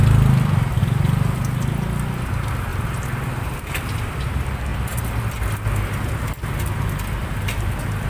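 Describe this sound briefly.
Hot oil sizzling steadily as sausages and fish balls deep-fry in a steel pot, with scattered sharp clicks of metal tongs.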